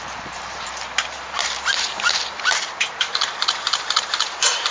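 Airsoft guns firing a rapid, irregular string of sharp cracks that starts about one and a half seconds in and runs to near the end.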